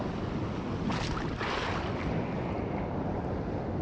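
Ocean surf washing and breaking around someone wading in it, with wind buffeting the microphone; two louder splashes about a second in.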